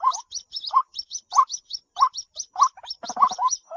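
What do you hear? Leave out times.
White-breasted waterhen calling.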